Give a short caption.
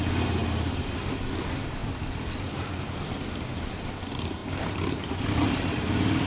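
Harley-Davidson Sportster V-twin engine running while the bike is ridden, its note rising and falling a few times as the throttle changes.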